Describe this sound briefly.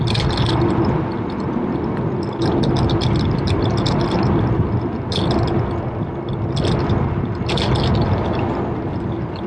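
Ride noise from a bicycle on a paved path.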